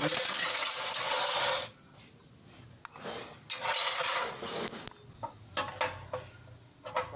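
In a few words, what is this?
metal tools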